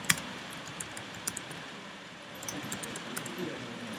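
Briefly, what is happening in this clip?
Typing on a computer keyboard: scattered, irregular keystroke clicks.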